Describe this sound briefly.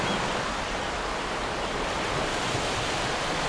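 Ocean surf as a background ambience.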